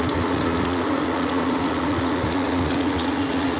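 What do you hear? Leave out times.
A wooden spatula knocking and stirring in a frying pan of chopped onions frying in hot oil, over a steady hiss and hum.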